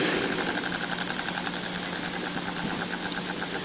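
A hand-spun VCR drum motor on a Bedini SSG pulse circuit, coasting down. It gives a fast run of faint, even ticks that gradually slows.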